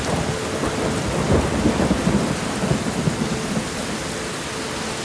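Rain with rumbling thunder, the rumbles heaviest between about one and a half and three seconds in, over a faint steady drone of a few held tones.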